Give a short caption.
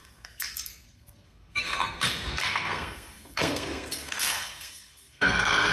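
Glass bottles tumbling down granite stairs, clinking and knocking on the stone steps in quick runs of impacts.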